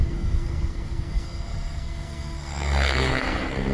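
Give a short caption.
Compass 7HV electric radio-controlled helicopter flying: a steady whine of motor and rotor blades that rises and falls in pitch several times as it manoeuvres.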